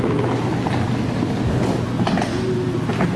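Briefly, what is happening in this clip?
Skateboard wheels rolling and carving around a bowl, a steady rumble broken by sharp clacks as the trucks and board hit the coping and walls.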